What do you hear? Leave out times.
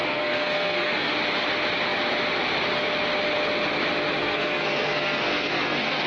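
Wood-chip processing plant machinery running: a steady, even industrial din with a few faint hum tones.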